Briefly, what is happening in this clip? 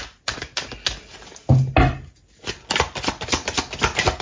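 A tarot deck being shuffled by hand: a string of quick papery clicks and flicks from the cards.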